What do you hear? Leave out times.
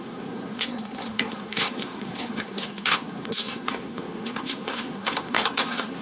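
Scattered metallic clicks and clinks of a timing chain and cam gear being handled and fitted on a GM 5.3 V8 block, in bunches with pauses between, over a steady low hum.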